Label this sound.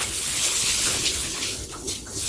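dry grass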